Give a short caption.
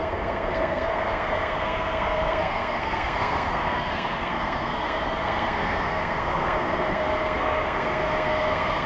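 Four GEnx-2B turbofans of a Boeing 747-8F freighter running at take-off thrust on the take-off roll.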